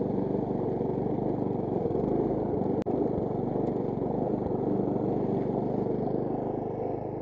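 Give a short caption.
Briggs & Stratton single-cylinder petrol engine of a walk-behind rotary lawn mower running steadily while mowing grass.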